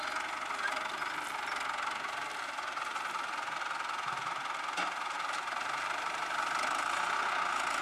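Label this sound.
loader engine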